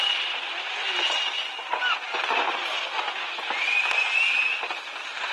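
Aerial fireworks crackling and popping steadily, with a few high whistles over the crackle, one rising about four seconds in.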